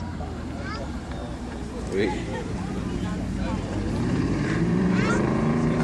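Audi R8 supercar's engine pulling away gently at low speed, its note rising and growing louder as the car comes close past.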